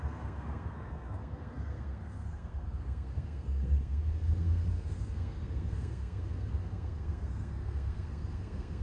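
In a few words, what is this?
truck engine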